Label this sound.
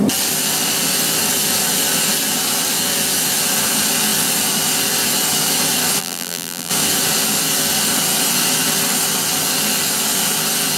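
power hammer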